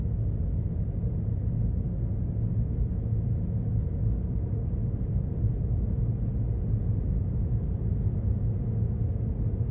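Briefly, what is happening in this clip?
A car's cabin while driving: a steady low drone of tyres on the road and engine.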